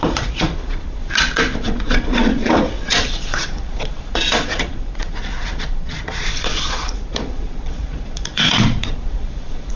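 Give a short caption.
Hands handling a clear plastic CD jewel case and its contents.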